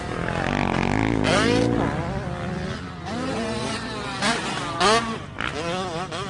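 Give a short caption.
Motocross dirt bike engines revving, the pitch climbing and dropping again and again as the bikes accelerate and shift gear, across several short clips.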